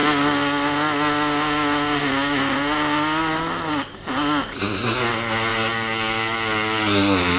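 Trumpet mouthpiece buzzed on its own as a gentle warm-up. A long steady buzzed tone breaks off about four seconds in, then a lower buzzed tone follows and sags in pitch near the end.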